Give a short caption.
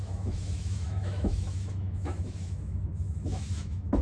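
Hands rubbing and smoothing peel-and-stick vinyl wallpaper onto a wall, with the paper backing rustling as it is peeled away.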